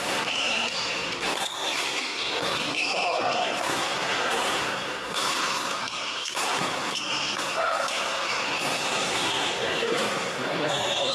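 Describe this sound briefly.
Badminton doubles rally: sharp racket hits on the shuttlecock at irregular intervals, mixed with short high squeaks of court shoes on the hall floor, over a background of voices echoing in the hall.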